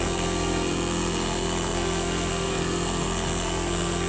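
A car audio system in a competition hatchback playing a steady, unchanging bass tone at full power for a loudness measurement, so loud that it comes out heavily distorted.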